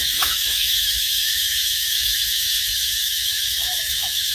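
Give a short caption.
A steady, high-pitched insect chorus droning throughout.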